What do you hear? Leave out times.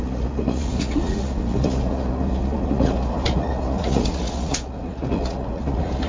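JR 183 series electric train running at speed, heard from inside the passenger car: a steady rumble of wheels on rail and running gear with a low hum and scattered clicks from the track.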